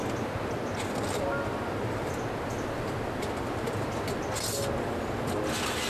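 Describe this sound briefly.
Thin sheet-metal panels of a folding camp stove being fitted together and latched.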